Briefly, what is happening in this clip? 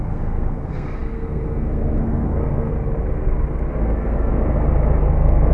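Steady low rumble of a running vehicle, with several steady droning hums over it.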